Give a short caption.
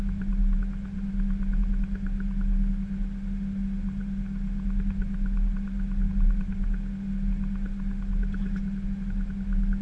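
Steady drone inside an Airbus A320 cockpit as it taxis: a constant low hum with an uneven rumble beneath it.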